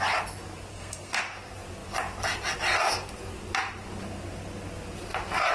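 Repeated scraping strokes in food preparation, a few short ones near the start, a cluster around the middle and one near the end, with three sharp clicks between them.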